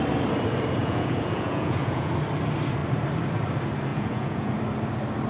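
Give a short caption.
Steady road and traffic noise.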